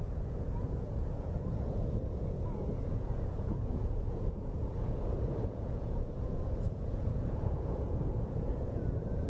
Beach at overcombe in summer 2009
in summer 2009 on beach at overcombe corner. rumble of sea and pebbles. Family talking in distance.
England, United Kingdom